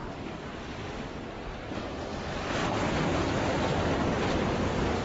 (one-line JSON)
{"title": "嵵裡沙灘, Magong City - At the beach", "date": "2014-10-23 13:29:00", "description": "At the beach, Windy, Sound of the waves\nZoom H6+Rode NT4", "latitude": "23.53", "longitude": "119.57", "altitude": "6", "timezone": "Asia/Taipei"}